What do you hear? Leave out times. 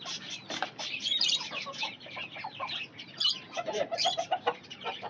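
Chickens clucking.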